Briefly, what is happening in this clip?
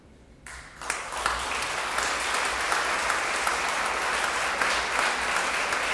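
Audience applauding.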